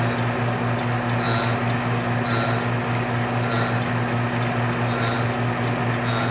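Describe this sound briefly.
Belt-driven fly cutter on a rose engine ornamental lathe running steadily with a hum as it cuts a design into an ash workpiece.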